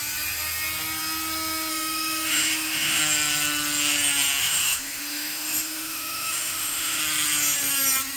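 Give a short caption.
Handheld rotary tool with a small abrasive disc spinning up to speed.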